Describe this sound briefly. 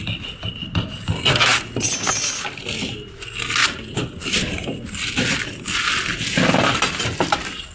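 A hand-held hacksaw blade sawing through a PVC electrical conduit pipe, in short, uneven strokes.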